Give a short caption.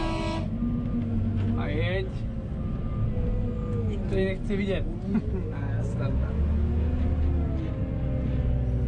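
JCB telehandler's diesel engine, heard from inside the cab, revving up and down as its hydraulic boom works a manure grab.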